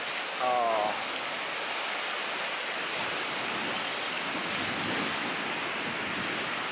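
Small surf breaking and washing up a sandy beach in a strong wind, an even rushing noise. A brief pitched call stands out about half a second in.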